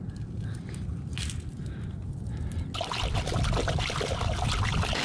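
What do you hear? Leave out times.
Muddy water in a mylar-blanket-lined pit being stirred with a stick to mix in Chlor-Floc purification powder.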